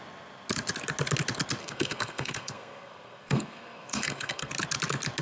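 Typing on a computer keyboard: two runs of quick keystrokes split by a pause, with a single louder key press about three and a half seconds in.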